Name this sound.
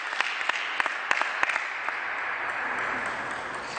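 table tennis ball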